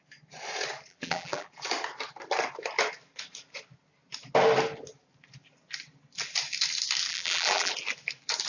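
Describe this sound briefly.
Hockey card box and foil packs being opened by hand: irregular rustling, crinkling and clicking of cardboard and pack wrappers.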